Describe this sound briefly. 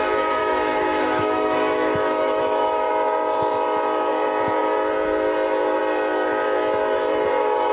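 Diesel locomotive horn on an approaching Norfolk Southern freight train sounding a multi-note chord: the tail of one blast.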